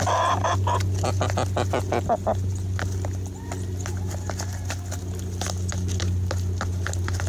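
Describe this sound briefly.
Backyard pullets pecking quickly at wet gruel in a hand-held carton, a rapid, irregular run of sharp taps and clicks of beaks on the food and container.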